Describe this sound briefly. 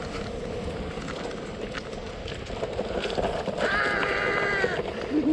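Steady rolling noise of a board's wheels on a paved path, with wind buffeting the microphone and a steady hum underneath.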